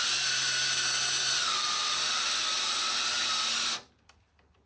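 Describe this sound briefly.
Cordless Schwartmanns Beady beading machine on a Makita battery drive.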